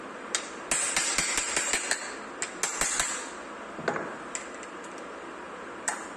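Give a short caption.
Small hammer tapping on the plastic body of a fused LED bulb to loosen its white diffuser dome.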